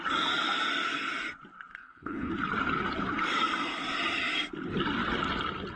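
A diver breathing through a regulator fed by a surface compressor hose: rushing breaths and bubbling, in long spells broken by short pauses, one pause about two seconds in and another at the end.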